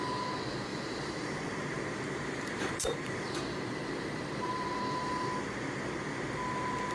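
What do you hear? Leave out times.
Medical laser unit running with a steady fan hum.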